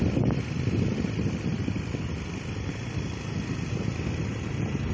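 Motorcycle running along at road speed, a low, unsteady rumble of engine and wind buffeting the phone's microphone, with a couple of brief knocks near the start.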